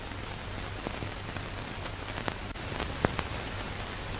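Old-film soundtrack noise: a steady hiss over a low hum, with scattered crackles and pops.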